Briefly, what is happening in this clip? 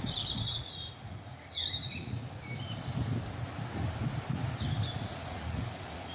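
Outdoor birdsong: several small birds chirping and trilling in short, scattered phrases over a low, steady rumbling background noise.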